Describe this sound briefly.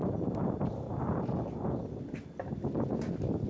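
Irregular shuffling and handling noise as people move about and settle after being told to be seated.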